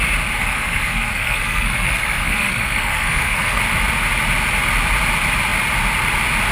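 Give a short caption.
Wind rushing past a Skywalker FPV plane's onboard camera while it glides.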